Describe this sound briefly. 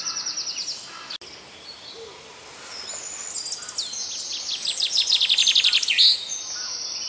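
Birds chirping and calling: repeated high chirps and rapid trills.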